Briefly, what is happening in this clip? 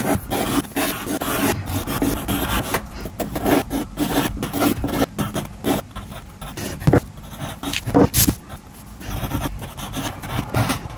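Pencil sketching on paper: a run of scratchy strokes, with a few sharper knocks and taps scattered among them.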